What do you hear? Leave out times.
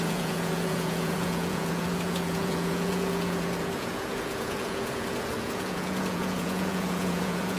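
An engine running steadily with an even low hum.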